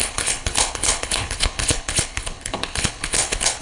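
A deck of oracle cards being shuffled by hand, the cards flicking against each other in a quick, irregular run of clicks.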